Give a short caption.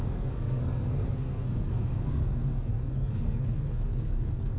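Audi car driven hard on a race track, heard from inside the cabin: a steady loud mix of engine and tyre-and-road rumble.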